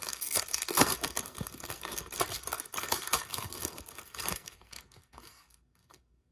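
Foil wrapper of a Donruss football card pack crinkling and tearing as it is ripped open and peeled back from the cards. The crackling stops about four and a half seconds in, leaving a few faint ticks as the cards are handled.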